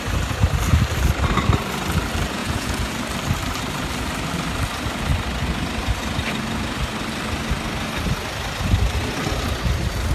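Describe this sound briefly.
Street traffic: a motor vehicle engine running.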